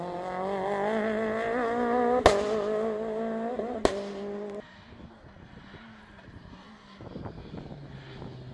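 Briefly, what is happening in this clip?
Rally cars at full throttle.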